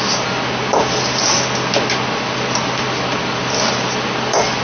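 Hands squeezing and working soft biscuit dough in a stainless steel mixing bowl: quiet squishing and swishing, with two sharp knocks, about a second in and near the end, over a steady low hum.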